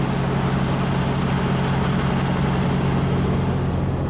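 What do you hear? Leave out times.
Heavy diesel engine idling steadily with a low, even hum.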